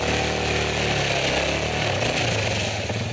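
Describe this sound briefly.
Yamaha Grizzly 450 ATV's single-cylinder engine running under load as it pushes through mud and water, its pitch rising and falling with the throttle.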